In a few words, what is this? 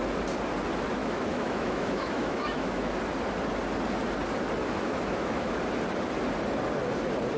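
water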